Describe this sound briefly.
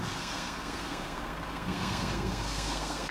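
Felt-tip marker drawing on a sheet of paper, a soft scratchy rubbing in a few short spells, over a low steady room rumble with a couple of soft bumps.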